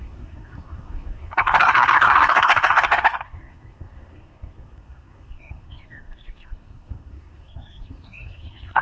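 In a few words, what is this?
turkey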